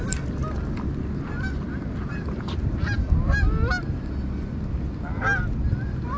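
Geese honking: many short calls bending up and down in pitch, scattered throughout, over a steady low rumble.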